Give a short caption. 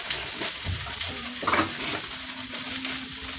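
Two hot dog sausages frying in hot oil in a frying pan: a steady sizzle with scattered small crackles and pops.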